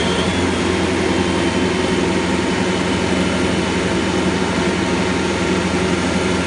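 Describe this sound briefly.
Engine of a helical pier installation machine running at a steady, constant speed while it drives a helical pier into the ground.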